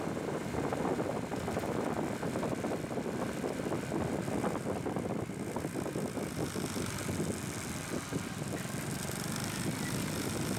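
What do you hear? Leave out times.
Small motorcycle engine running steadily while riding along a street, its drone mixed with road noise.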